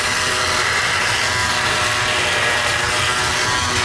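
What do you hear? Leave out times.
Remington Wetech PF7580 electric foil shaver running steadily with its stubble guard removed, its motor buzz mixed with the noise of the foil head cutting whiskers as it is moved over the jaw and neck.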